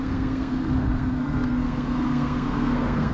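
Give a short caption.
Huck Cycles Stinger 3000 electric moped riding at about 12 mph.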